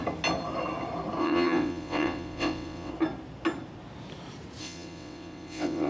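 A series of sharp metallic clinks and knocks, several ringing briefly, about eight in the first four seconds and a couple more near the end: steel parts and stock handled in the vise and table of a Hydmech bandsaw.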